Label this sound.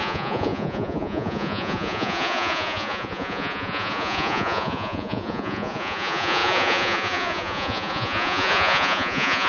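kite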